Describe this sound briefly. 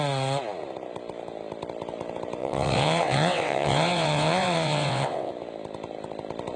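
Two-stroke chainsaw at full throttle cutting into a large tree trunk, its engine pitch sagging and recovering again and again as the chain bogs in the wood.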